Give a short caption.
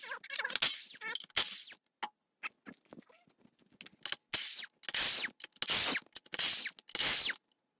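Cordless impact wrench run in short repeated bursts, spinning off lug nuts that were already broken loose.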